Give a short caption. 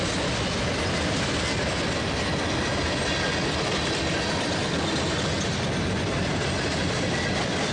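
Train passing steadily, with the continuous noise of its wheels running on the rails.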